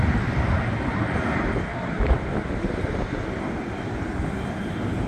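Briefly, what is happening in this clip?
Boeing 737 MAX 8 jet at takeoff thrust from its two CFM LEAP-1B turbofans during the takeoff roll and climb-out. A steady rumble carries a thin whine.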